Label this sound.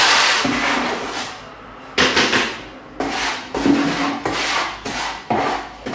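trowel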